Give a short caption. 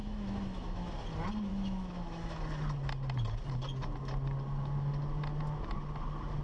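1997 Acura Integra GS-R's 1.8-litre VTEC four-cylinder, fitted with a cold-air intake and full exhaust, heard from inside the cabin under hard acceleration on track. The revs climb steadily and drop sharply at each gear change, several times over.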